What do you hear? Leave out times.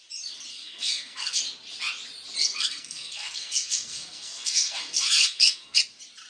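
Small parrots calling.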